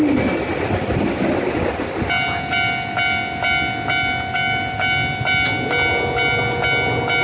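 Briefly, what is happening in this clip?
A Kintetsu Suzuka Line train rumbling slowly toward the station while a warning bell rings on steadily in a rapid pulsing multi-tone clang.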